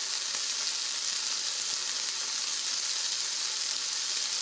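Bacon strips sizzling steadily in a ridged grill pan, a constant high hiss with faint scattered crackles.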